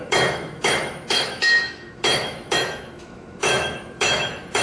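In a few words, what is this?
hammer on anvil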